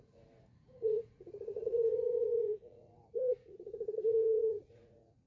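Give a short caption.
Puter pelung ringneck dove cooing in its bow-coo display.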